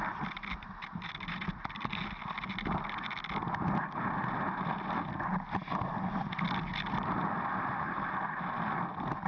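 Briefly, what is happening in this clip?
Skiing noise heard through a GoPro Hero2 camera: a continuous loud rush of wind over the camera and skis running on snow.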